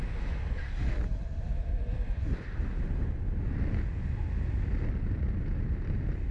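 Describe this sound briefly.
Airflow buffeting a GoPro microphone in paraglider flight: a loud, steady low rumble of wind noise with small surges.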